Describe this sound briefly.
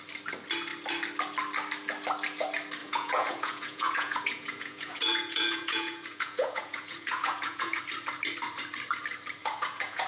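Fork beating eggs and liquid cream in a glass bowl.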